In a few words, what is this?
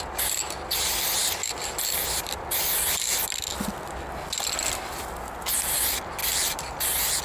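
spray can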